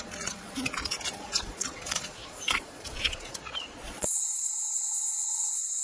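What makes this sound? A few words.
chewing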